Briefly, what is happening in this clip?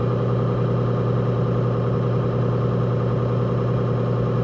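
Electric potter's wheel running at a steady speed: a constant motor hum with several steady higher tones above it.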